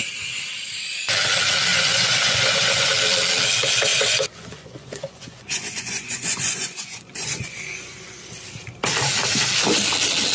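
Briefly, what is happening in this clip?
Toilet being scrubbed and wiped by hand with a sponge: rubbing and scrubbing noises, two long stretches of loud, even hissing, and scattered clicks and knocks.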